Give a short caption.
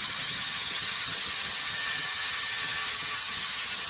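Several power tools cutting and boring wood in turn, in short clips: a miter saw's blade running through a board, an electric jigsaw cutting a plank, and a Makute electric drill in a drill stand boring into a wooden block.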